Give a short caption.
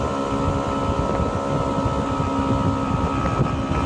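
Honda NSR two-stroke motorcycle engine running at a steady cruise under way, heard from the rider's position, with wind buffeting the microphone.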